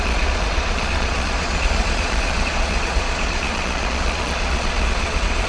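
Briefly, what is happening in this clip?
East Midlands Trains Class 156 diesel multiple unit departing, its underfloor Cummins diesel engines running under power with steady engine and wheel noise.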